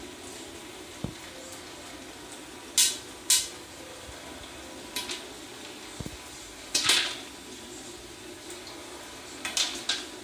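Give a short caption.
Popcorn popping in a West Bend Stir Crazy electric popper.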